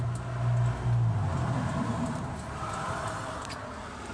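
A motor vehicle on the street: a steady engine hum fades out about one and a half seconds in, followed by a swell of passing road noise.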